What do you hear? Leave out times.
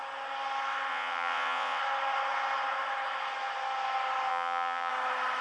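Ludmilla diesel-electric locomotive's engine working under load as it hauls a sand train past, a steady whine of several tones that sinks slowly in pitch. It grows louder throughout.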